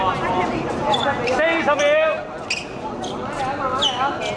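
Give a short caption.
A basketball bouncing on a hard court during play, with players calling out to each other throughout and several short sharp sounds.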